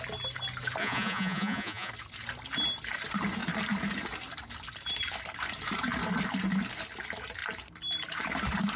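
Water gushing and splashing from a hand pump being worked, the flow surging with each stroke about every two seconds.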